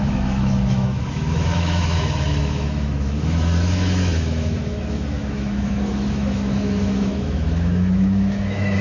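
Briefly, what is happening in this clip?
Supercar engine running and revving.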